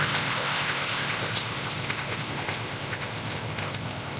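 Chopped onion, garlic and ginger sizzling in hot oil in a nonstick wok: a steady hiss with scattered pops and crackles. The garlic and ginger are being fried for a couple of minutes to bring out their aroma.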